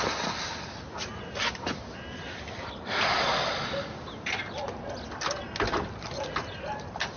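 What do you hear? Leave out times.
Footsteps and rustling, with faint bird chirps in the background.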